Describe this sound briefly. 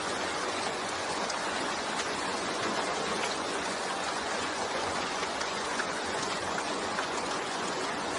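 Steady rain falling, an even, unbroken hiss that neither builds nor fades.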